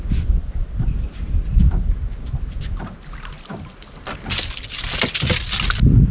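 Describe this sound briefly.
Wind buffeting the microphone as a loud, uneven low rumble on an open boat deck, with scattered clicks and knocks.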